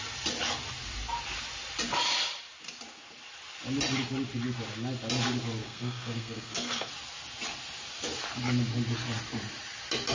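Flat metal spatula stirring and scraping mushrooms frying in a metal kadhai, with the food sizzling and the spatula clicking against the pan. A low steady hum sits underneath from about three and a half seconds in.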